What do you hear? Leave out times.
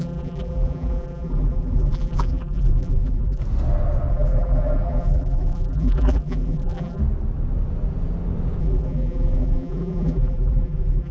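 Pickup truck driving at speed.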